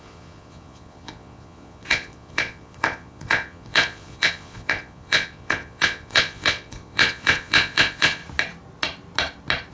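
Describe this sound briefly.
Kitchen knife chopping a pressed Lush bubble bar on a wooden cutting board: quick runs of sharp taps as the blade cuts through the crumbly bar and strikes the board.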